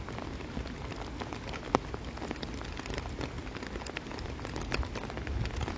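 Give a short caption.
Steady rain falling on still water and the waterside grass, a continuous patter with many separate drop ticks.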